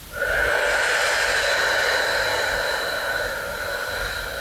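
A woman's long, faint breath out through the lips, a steady blowing sound starting about a third of a second in and slowly fading over some four seconds. It is a deliberately lengthened exhale, held in a yoga stretch.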